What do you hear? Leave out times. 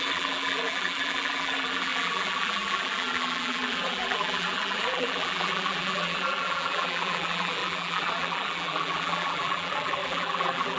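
Automatic wood-leg turning lathe running: a steady machine whine made of several tones that drift slowly lower in pitch.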